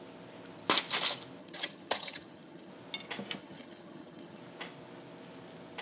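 Scattered light clinks and clatters of dishes and utensils being handled at a table, in a few quick clusters with gaps between.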